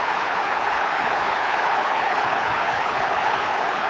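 Football stadium crowd cheering a goal: a steady, even wash of many voices and applause.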